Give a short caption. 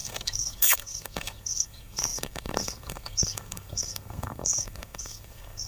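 Nestling birds calling.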